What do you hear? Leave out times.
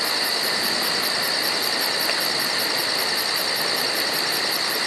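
Steady high-pitched insect chirring, like a cricket chorus: a continuous trill with a fast, even pulse.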